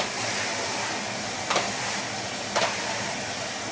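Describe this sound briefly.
Numatic Henry HVR200-22 vacuum cleaner running steadily while being used on the floor, with several sharp clicks and knocks scattered through.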